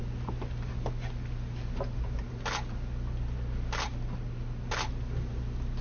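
A DSLR camera's shutter firing three times, short sharp clicks spaced about a second apart, over faint room hum.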